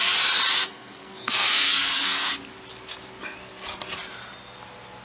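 A straight-edge razor blade used as a scraper, pushed along a stripped wood veneer tabletop: two scraping strokes of about a second each, then faint light scratches. It takes thin layers off the wood to level dents and a gouge.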